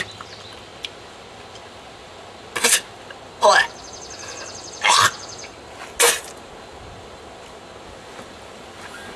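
A man's short wordless vocal noises, about five of them spread a second or so apart with quiet in between, some bending in pitch. They are his reaction to blackflies getting into his mouth and nose.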